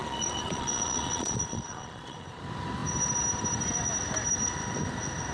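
Outdoor urban ambience: a steady wash of traffic and people in a busy plaza, with a faint thin high tone, briefly quieter about two seconds in.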